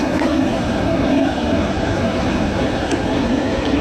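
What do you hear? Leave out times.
Steady hum of running equipment, with a few steady tones in it, broken by a handful of short sharp clicks.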